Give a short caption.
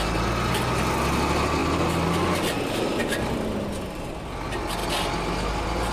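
Diesel engine of heavy earthmoving machinery running, its note rising and falling repeatedly, with scattered sharp knocks.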